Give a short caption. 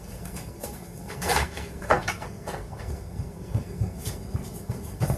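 Hands spreading and pressing shredded kataifi pastry into a round baking pan: scattered rustles of the dry strands and soft pats.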